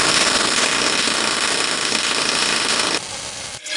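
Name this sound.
welder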